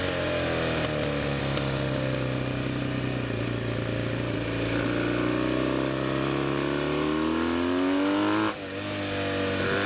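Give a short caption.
Onboard sound of a BMW flat-twin racing motorcycle at race pace: the engine note climbs through the revs and falls back again and again for gear changes and corners.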